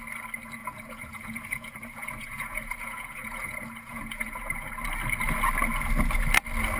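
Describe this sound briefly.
Wind buffeting the boat-mounted camera microphone over water rushing along the hull of a Solo sailing dinghy under way.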